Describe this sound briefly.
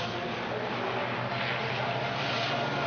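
Turbo-diesel racing truck engines running at speed on a circuit.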